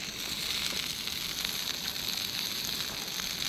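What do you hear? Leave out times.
Marinated meat and a bratwurst sizzling in a hot frying pan: a steady hiss with faint crackles.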